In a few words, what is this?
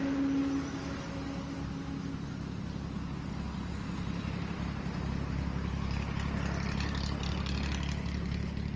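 engine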